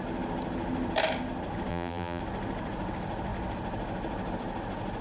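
Steady mechanical hum of room noise, with one sharp click a little over half a second in.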